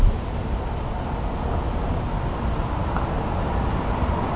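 Insects chirping in an even rhythm, about three short high chirps a second, over a steady low background rumble.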